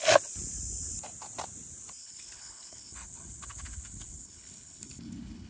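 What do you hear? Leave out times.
Woodland ambience with a steady high-pitched insect drone.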